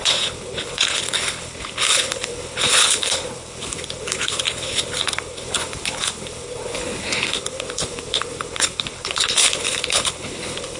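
Plastic mushroom grow bag crinkling and crackling in irregular bursts as hands press and smooth it, busiest near the end, over a faint steady hum.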